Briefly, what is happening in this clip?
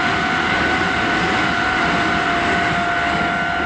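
Japanese railway level-crossing warning bell ringing steadily in a pulsing two-tone ding.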